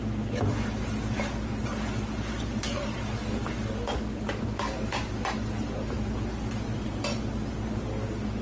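Metal spoon stirring chicken feet in a sizzling skillet, knocking against the pan several times, most of them in a quick run between about four and five and a half seconds in, over a steady hiss.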